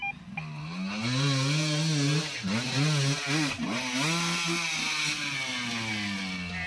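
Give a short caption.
Dirt bike engine revving up and down under throttle while climbing a rutted trail, its pitch repeatedly rising and falling.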